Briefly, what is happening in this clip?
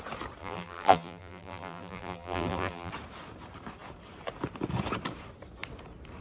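Handling noises of a woven straw basket bag being pulled onto a lap and rummaged for a phone: irregular rustling and knocks.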